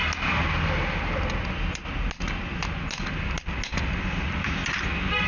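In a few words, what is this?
vehicle horn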